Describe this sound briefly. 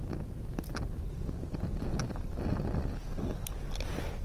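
Soft puffing and lip smacks on a tobacco pipe being relit with a lighter, among scattered faint clicks and pops.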